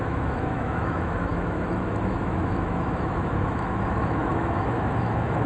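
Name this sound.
engine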